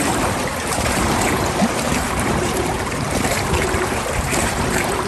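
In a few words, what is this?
kayak paddle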